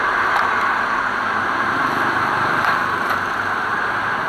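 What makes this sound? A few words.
traffic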